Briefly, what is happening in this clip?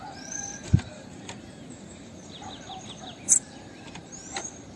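Female bananaquit calling.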